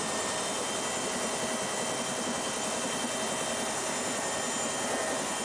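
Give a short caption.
Helicopter turbine engine and main rotor running loud and steady, with a high whine through the descent and landing.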